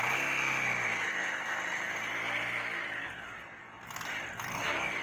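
Bajaj Pulsar 180's single-cylinder four-stroke engine revved up sharply from idle, held for about three seconds and eased off, then revved again about four seconds in. It is being revved with the lights off to check its battery charging voltage.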